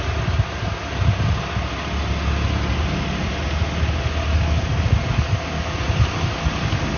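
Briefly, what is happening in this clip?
A car engine idling or running at low revs, a steady low hum under a fluctuating low rumble.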